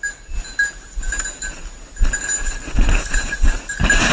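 Footsteps crunching through dry bracken, leaves and twigs on the forest floor, soft at first and then loud and irregular from about halfway through.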